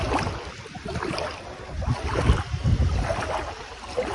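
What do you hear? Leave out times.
Bare feet wading through ankle-deep seawater.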